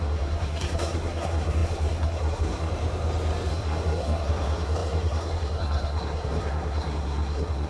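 Freight train rolling through a grade crossing during switching, its wheels clacking over the rail joints above a steady low rumble. A diesel switching locomotive comes up to the crossing in the second half.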